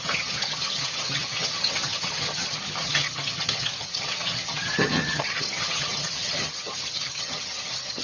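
Sliced onions sizzling and crackling in hot oil and ghee in a steel pressure pan as they are tipped in, a steady hiss dotted with small pops.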